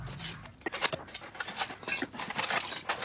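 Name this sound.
metal tools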